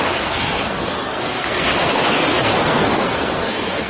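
Surf breaking and washing up a sandy beach, a steady wash that swells about two seconds in.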